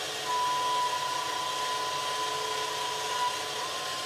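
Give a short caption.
Mantis 6010 crawler crane's diesel engine running under load, heard from inside the operator's cab as the crane crawls along a lowboy trailer deck.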